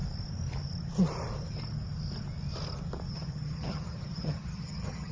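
Evening chorus of crickets in the park grass: a steady high-pitched trill at two pitches, over a low rumble.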